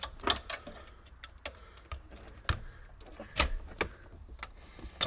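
Plastic wiring-harness connectors and the antenna cable being unplugged from the back of a factory car radio: irregular clicks and knocks as latches release and plugs and the metal radio case are handled.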